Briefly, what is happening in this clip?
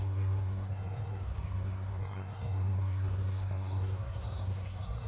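Outdoor insect chorus.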